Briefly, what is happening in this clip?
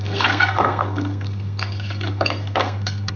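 Kitchen clatter: a metal baking tray is set down on a countertop with a knock.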